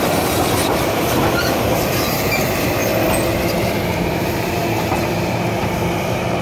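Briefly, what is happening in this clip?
Komatsu PC300LC hydraulic excavator working: its diesel engine and hydraulics run steadily with a held whine, and metal clanks and rattles come from the machine as it swings and digs.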